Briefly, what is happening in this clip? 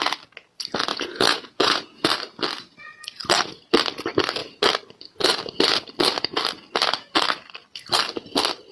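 Ice coated in passion fruit pulp being chewed close to the microphone.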